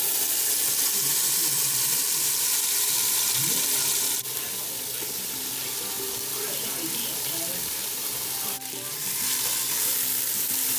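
Ground-spice paste mixed in water poured into hot oil with whole spices, setting off a sudden loud sizzle that slowly eases. The pan keeps sizzling as more ingredients go in and are stirred with a spatula, the sizzle dropping abruptly about four seconds in and rising again later.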